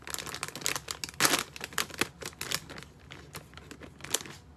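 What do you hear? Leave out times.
Foil-lined plastic bag of Calbee Frugra granola crinkling loudly as it is handled and opened, in irregular bursts of crackle.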